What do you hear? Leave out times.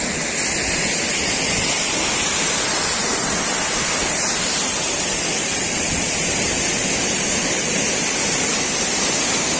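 A tall waterfall plunging down a rocky cliff: a loud, steady rush of falling water that does not let up.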